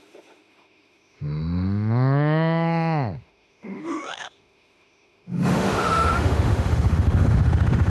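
A cow's long moo that rises and then falls in pitch, followed by a short second call. About five seconds in, a loud, fast rhythmic chopping of a helicopter's rotor starts.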